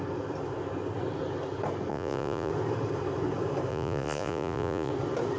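Steady low fan-like hum, with a few light clicks as a plastic colander bowl of rehydrated dried daikon strips is tipped against the frying pan.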